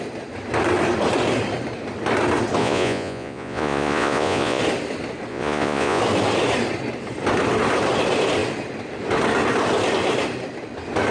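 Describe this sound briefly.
Double-stack intermodal freight train rolling past, its wheels clattering over a rail diamond crossing.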